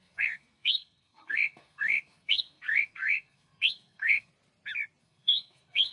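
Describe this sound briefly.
Red-whiskered bulbul calling.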